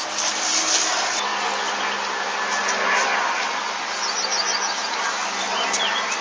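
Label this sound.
insect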